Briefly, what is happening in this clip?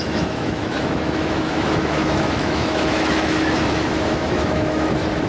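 Steady drone of a trawler's deck machinery with a held low hum, over rushing, splashing sea water as the trawl net and its footrope are hauled out of the sea.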